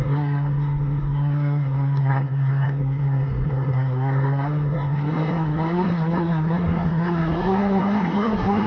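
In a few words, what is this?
race car engine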